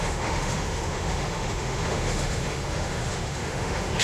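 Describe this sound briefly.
Manila MRT Line 3 light-rail train running along elevated track, heard from inside the car: a steady, loud rumble of wheels and running gear on the rails.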